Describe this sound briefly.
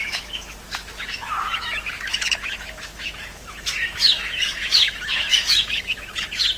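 Budgerigars warbling.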